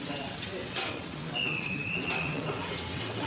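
Egg sizzling in a steel wok over a gas flame while a metal ladle stirs and scrapes through it. A brief high squeal comes in about one and a half seconds in.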